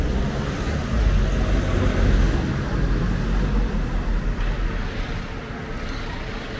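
Street noise with a motor vehicle passing close by: a low engine rumble swells about half a second in and eases off over the next two seconds, over a steady hiss of traffic.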